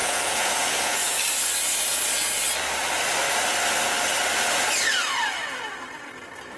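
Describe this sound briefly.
A table saw's circular blade starting up and cutting through rough timber boards, a loud steady sawing noise with three shriller spells.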